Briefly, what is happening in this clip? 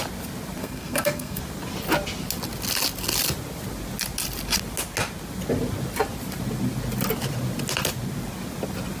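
Close-up crafting sounds as metal tweezers lift stickers off sticker sheets and press them onto a pink tin box: scattered sharp clicks and taps, with a few short crackly peels and rustles of the sheets.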